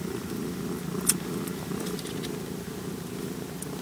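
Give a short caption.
Soft, steady purring from a mother cat nursing her young kittens.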